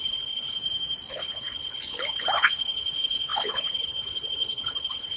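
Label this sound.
water splashing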